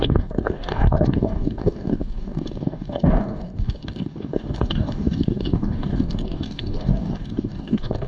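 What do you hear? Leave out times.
Water heard underwater: a steady low rumble with faint scattered clicks.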